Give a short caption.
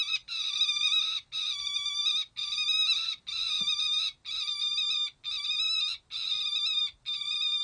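Juvenile peregrine falcon calling.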